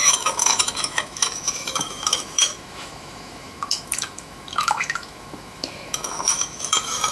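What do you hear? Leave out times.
Metal spoon stirring sugar and warm water in a ceramic bowl, scraping against the bottom and sides of the bowl while the sugar is not yet fully dissolved.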